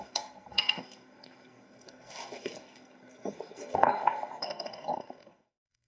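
Metal utensils and cutlery clinking against dishes and a stainless steel pot: a string of light clinks, some with a brief ring, busiest around three and a half to four and a half seconds in. The sound cuts off abruptly about five and a half seconds in.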